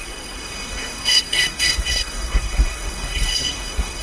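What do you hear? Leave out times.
A quadcopter's brushless ESCs beeping through their power-up sequence after the 4S LiPo is plugged in.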